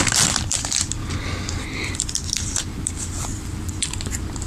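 Trading-card pack wrapper crinkling and tearing for about the first second, then faint scattered clicks and taps as the cards are handled.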